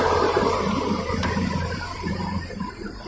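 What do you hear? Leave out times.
Car engine hum and tyre road noise heard from inside the cabin while driving on a highway.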